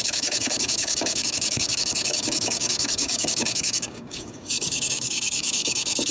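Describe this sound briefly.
Fine 400-grit sandpaper scrubbed by hand in quick back-and-forth strokes along the steel blade of a Swedish frameback straight razor, a steady scratchy rasp.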